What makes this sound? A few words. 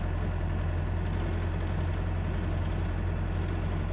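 track loader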